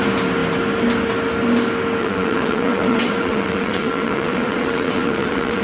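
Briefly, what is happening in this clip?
Interior running noise of an Irizar ie bus 12 battery-electric city bus under way.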